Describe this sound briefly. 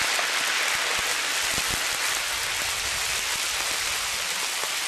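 Chicken gizzards frying in hot oil in a large black pan.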